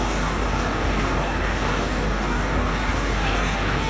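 Loud, steady roar with a deep rumble at a large building fire, where flames, fire-engine motors and wind can all add to the noise. It drops off sharply just before the end.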